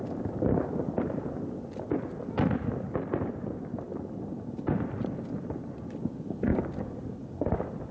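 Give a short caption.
Aerial firework shells bursting: sharp booms, each trailing off in a rolling echo.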